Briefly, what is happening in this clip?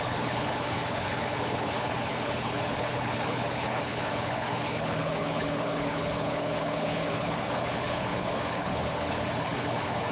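Heavy construction machinery running steadily: a continuous engine drone with constant hum tones.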